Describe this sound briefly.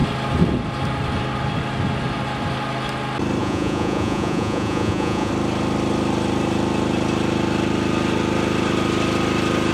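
An engine running steadily with a droning hum.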